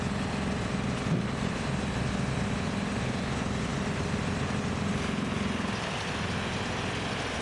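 Yulong GX2113 drum wood chipper running steadily: a loud, continuous machine din with an engine hum underneath and a brief knock about a second in.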